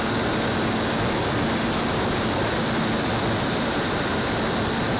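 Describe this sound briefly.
Super Cub aircraft in flight heard from an onboard camera: a loud, steady drone of motor and propeller under heavy wind rush, with a high steady whine.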